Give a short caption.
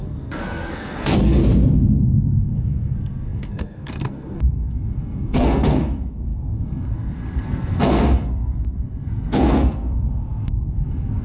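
Gunshots reverberating in an indoor range.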